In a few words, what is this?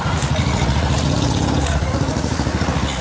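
vehicle engine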